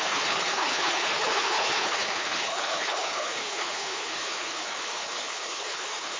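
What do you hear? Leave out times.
Big Thunder Mountain Railroad mine-train roller coaster running on its track, a steady loud rattle and clatter of the cars and wheels.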